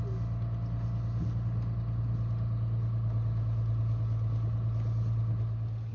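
Pickup truck engine running at a steady low drone, heard from inside the cab while driving; the drone drops away about five and a half seconds in.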